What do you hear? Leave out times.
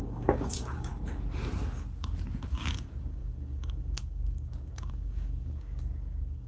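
Clothing rustling and handling noise as a phone camera is moved about, with scattered soft clicks and scrapes over a low steady hum.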